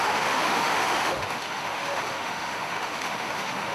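Steady hiss of rain falling. About a second in it drops to a quieter, thinner hiss with scattered light ticks.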